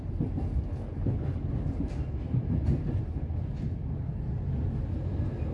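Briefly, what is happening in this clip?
Running noise of a passenger train heard from inside the coach: a steady low rumble of wheels on the track, with scattered short knocks and rattles.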